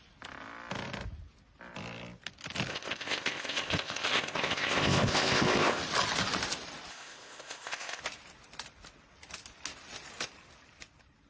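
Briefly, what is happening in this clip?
Dead tree trunk cracking and splintering as an elephant shoves it over.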